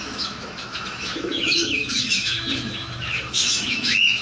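Domestic pigeons cooing low, with short rising chirps from birds in the loft, one near the end.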